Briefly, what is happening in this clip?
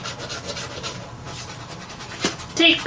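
Coins scratching the latex coating off lottery scratch-off tickets in soft, repeated rubbing strokes.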